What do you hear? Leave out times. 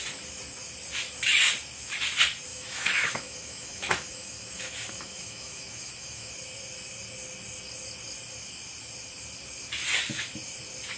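Insects chirping in a steady, high, pulsing trill, with scattered short rustles and clicks throughout.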